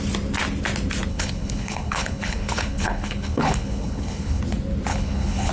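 Tarot deck being shuffled by hand: a run of soft, irregular card clicks and flicks, with one louder snap about three and a half seconds in.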